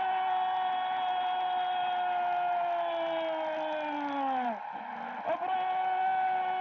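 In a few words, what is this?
commentator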